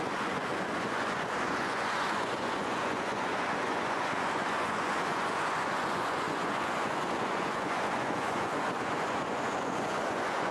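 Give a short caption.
Steady road noise from a car driving at highway speed: an even rush of tyre and air noise, with no engine note or other event standing out.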